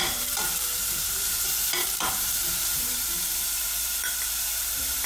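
Diced onions sizzling in hot oil in a stainless steel saucepan, a steady hiss, while being sautéed. A spatula knocks and scrapes against the pan several times, mostly in the first half.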